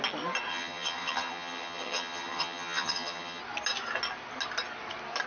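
Cutlery and dishes clinking at a meal table: an irregular scatter of sharp clicks and taps, the loudest a little past three and a half seconds in.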